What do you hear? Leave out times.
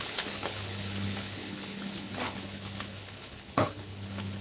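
Near-boiling water poured into a tall container standing in a stock pot, hissing and splashing as steam rises.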